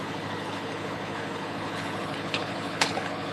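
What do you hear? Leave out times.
Flux-cored arc welding on a steel pipe repair sleeve: the arc crackles and hisses with scattered sharp pops, over an engine running steadily underneath.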